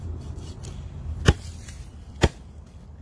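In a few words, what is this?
knife chopping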